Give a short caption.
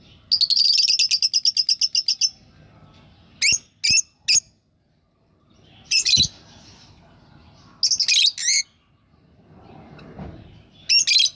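Budgerigars chirping.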